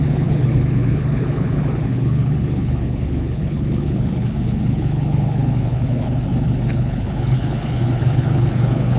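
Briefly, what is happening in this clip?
Box truck engine running steadily, a continuous low drone.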